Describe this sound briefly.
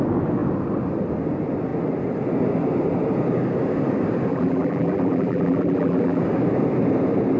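Steady rushing noise of a jet in flight.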